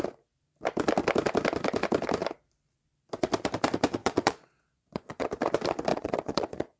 Sound effects > Objects / House appliances
A box with things inside rattling.